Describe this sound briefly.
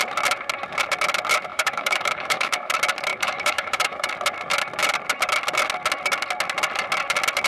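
Potato harvester running.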